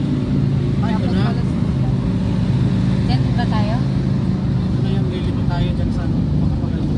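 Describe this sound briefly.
Vehicle engine and road noise heard from inside the cabin while driving, a steady low drone throughout, with faint voices in the background.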